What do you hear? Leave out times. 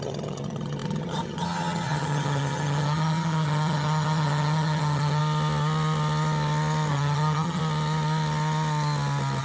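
Tokai two-stroke chainsaw idling.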